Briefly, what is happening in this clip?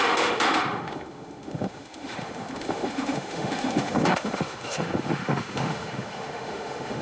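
Stick (arc) welding on steel plate: the electrode arc crackles and spits, with scattered sharp metallic knocks throughout.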